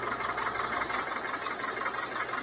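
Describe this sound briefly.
Tractor's diesel engine running steadily at close range, with a fast, even clatter.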